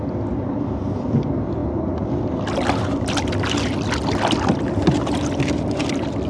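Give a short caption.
Small river boat's motor running steadily.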